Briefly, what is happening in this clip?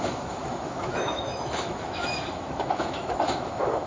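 Narrow-gauge passenger coaches rolling past over a low bridge, their wheels clattering in an irregular run of clicks and knocks over the rail joints.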